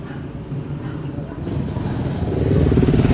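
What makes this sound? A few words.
gunshot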